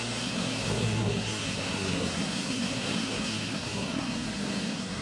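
Side-by-side UTV engine running steadily under way on a dirt trail, with a steady hiss of wind and tyre noise.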